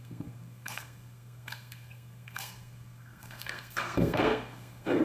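A hot glue gun dispensing sealing wax: a few sharp clicks from its trigger about a second apart, then heavier knocks and a low thud of handling on the tabletop late on. A low steady hum runs underneath.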